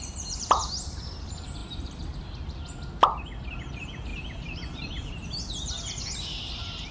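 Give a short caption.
Birds chirping in many quick rising and falling notes over a steady low rumble.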